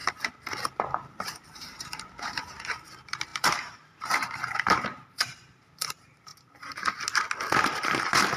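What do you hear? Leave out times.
A cardboard shipping mailer being torn open by hand: irregular ripping, crackling and scraping of card and packing tape with sharp clicks.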